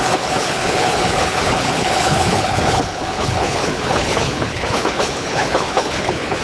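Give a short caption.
Narrow-gauge railway carriage running along the track, its wheels clattering on the rails.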